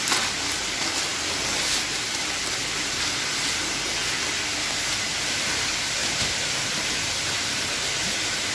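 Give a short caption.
A steady hiss with a few short crackles of newspaper as a lobster is wrapped in sheets of newsprint.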